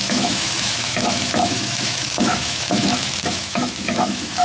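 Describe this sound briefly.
Diced celery sizzling in hot oil in a nonstick wok.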